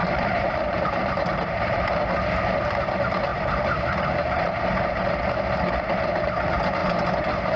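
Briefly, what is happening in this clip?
Dirt late model race car's V8 engine running at racing speed, heard loud and steady from inside the cockpit.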